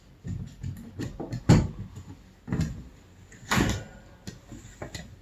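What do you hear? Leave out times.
Irregular knocks, scuffles and clicks of kittens scrambling and pouncing around a cushioned pet bed on a wooden floor.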